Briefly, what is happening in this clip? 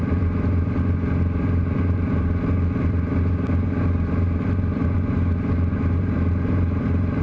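Cabin noise of a Guimbal Cabri G2 helicopter in steady cruise: its Lycoming four-cylinder piston engine and rotor make a loud, steady low drone with a fast, even throb, unchanging throughout.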